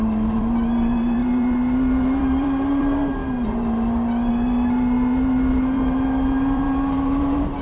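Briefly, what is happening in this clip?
Honda Integra DC5's four-cylinder engine heard from inside the race car's cabin, accelerating with its pitch climbing steadily.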